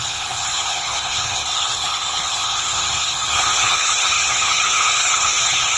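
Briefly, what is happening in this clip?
Athirappilly waterfall in heavy flow, a steady rushing hiss of falling water with no breaks.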